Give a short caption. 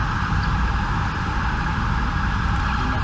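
Many emergency-vehicle sirens in the distance overlapping into one steady din, over a low rumble of city traffic.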